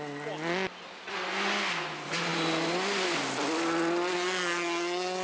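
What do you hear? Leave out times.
R5 rally cars, a Citroën C3 R5 among them, racing past on a gravel stage: turbocharged four-cylinder engines revving hard, with pitch rising and falling through gear changes and lifts, over a hiss of gravel and tyre noise.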